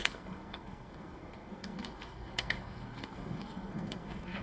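Plastic clicks, taps and rustling as a hand opens up and works inside a Micro 3D printer's plastic frame. A louder scrape comes right at the start, and two sharp clicks about two and a half seconds in.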